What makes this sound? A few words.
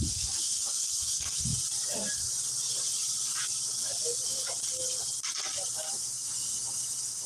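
grilling meat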